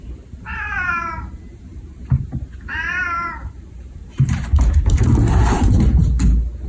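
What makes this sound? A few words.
cat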